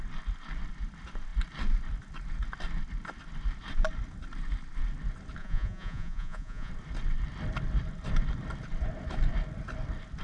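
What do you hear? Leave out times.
Footsteps walking steadily on a tarmac lane, a regular pulse with light clicks, over wind rumbling on the microphone.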